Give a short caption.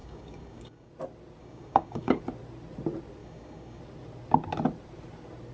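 Essential-oil diffuser being filled and assembled by hand: a few drips and light plastic clicks and knocks in short clusters as the lid goes on and the base is handled, over a faint steady hum.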